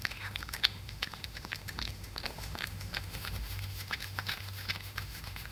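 Cat eating a small piece of soft custard pudding from a dish: quick, irregular wet mouth clicks and chewing sounds.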